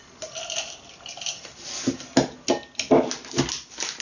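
Chopped nuts sliding and rattling out of a plastic chopper bowl onto a china plate, then a quick run of about six knocks and clinks as the bowl and plate are handled on the table.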